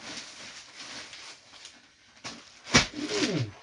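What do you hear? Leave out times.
Plastic packaging rustling and crinkling as a bag is opened and its contents handled.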